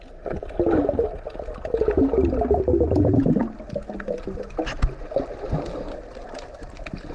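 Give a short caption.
Underwater sound through a GoPro's waterproof housing: muffled water movement and gurgling.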